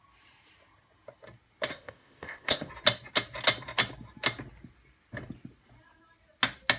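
Sharp metal clicks and taps as the piston and wrist pin are worked free of a Vertemati 570 engine's connecting rod: a run of about eight from about one and a half seconds in, then four more close together near the end.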